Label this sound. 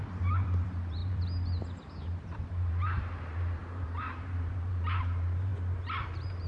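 monkey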